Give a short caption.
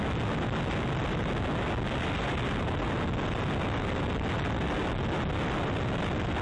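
Steady rushing wind noise over the onboard camera of a flying FPV Raptor model plane, with no motor whine or other pitched sound standing out.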